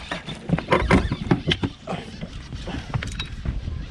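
Irregular knocks and thumps of footsteps and gear on a fishing boat's deck, mixed with water splashing, as a musky that has just struck a topwater lure is hooked and fought.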